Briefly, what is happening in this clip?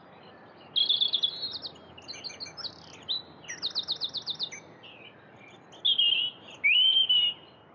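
Songbirds singing.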